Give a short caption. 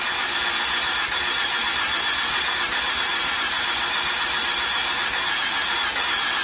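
Starter motor cranking the flooded, low-compression 1.3-litre rotary engine of a 2011 Mazda RX-8 in clear-flood mode: a steady, unbroken whine that goes on without the engine catching.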